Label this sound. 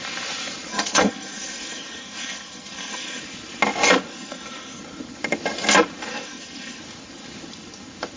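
knife chopping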